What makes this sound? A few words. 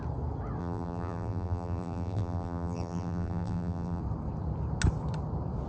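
crow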